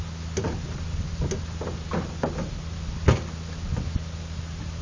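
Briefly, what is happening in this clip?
Scattered light clicks and knocks at irregular intervals over a steady low hum.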